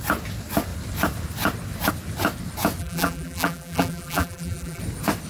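Knife chopping food on a round wooden chopping board: a steady run of sharp strikes, about two and a half a second.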